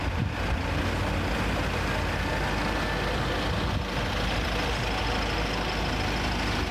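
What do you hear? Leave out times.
Large vehicle engine idling steadily, a low even hum.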